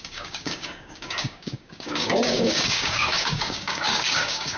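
An excited dog whining a few times, loudest about two and a half seconds in, with quick clicking sounds in between.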